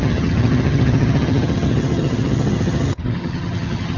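Motorcycle engine idling steadily while warming up after a cold start, left unrevved. There is a momentary gap a little past three seconds in.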